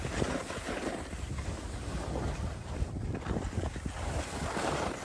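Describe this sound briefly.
Skis hissing and scraping over groomed snow in swells as they turn.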